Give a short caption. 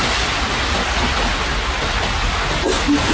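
Meat frying in deep hot oil in a large plov kazan.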